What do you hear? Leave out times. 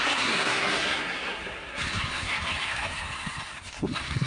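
Traxxas Summit RC truck's electric motor and drivetrain whining, the pitch rising and falling with the throttle as it drives over snow and ice.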